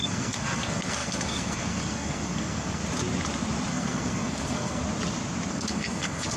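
A steady low rumble, engine-like, with a few light sharp clicks about half a second in and a cluster more near the end.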